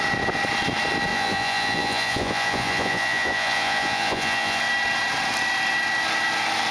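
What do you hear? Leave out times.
Krone BiG X 1100 self-propelled forage harvester running, its engine and drives making a steady loud noise with several steady whines.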